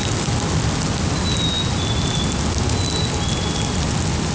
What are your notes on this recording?
Recorded on a snowy March day in the parking lot of the boat launch at Willow River State Park. Wet snow flakes can be heard falling on the ground, Recorded using Zoom h5